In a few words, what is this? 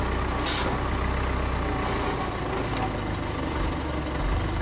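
tractor engine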